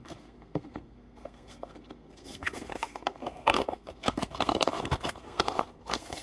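Hands working at a small cardboard box to pry it open: irregular scratching, scraping and clicking of cardboard, with handling noise close to the microphone. It is sparse at first and gets busier and louder from about two and a half seconds in.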